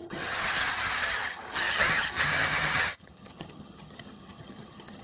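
A loud hissing rush for about three seconds, broken twice, then it drops away to faint clicking as the change gears and leadscrew drive of a small home-built lathe's screw-cutting train are turned by hand with a T-handle.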